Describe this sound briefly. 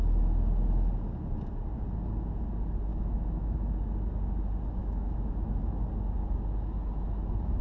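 Steady road and engine rumble of a car at motorway speed heard from inside the cabin.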